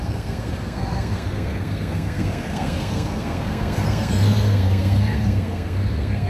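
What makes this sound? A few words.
vehicle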